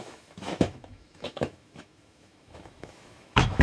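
A few light knocks and handling sounds, then a wooden outhouse door shut with a loud double knock near the end as its T-handle latch is worked.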